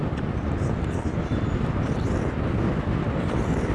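Steady low background rumble, with faint soft sounds of a man eating pho noodles.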